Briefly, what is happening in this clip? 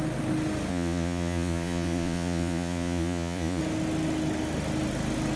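Hurricane X3 stand-on leaf blower running steadily, its engine and fan holding one even pitch as it blows leaves across a lawn.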